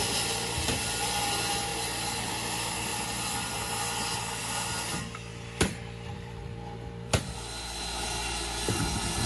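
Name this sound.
nail gun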